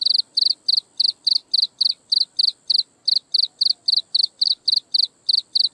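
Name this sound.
insect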